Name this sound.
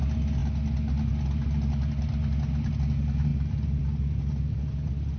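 car engine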